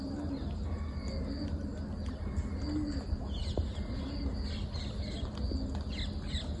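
Wild birds calling over a steady low outdoor rumble: a low call repeats about once a second, and a few quick, high, descending chirps come in small groups around the middle and again later.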